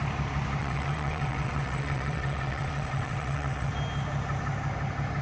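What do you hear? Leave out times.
A fire truck's engine running loud and close. After a cut, a siren wails.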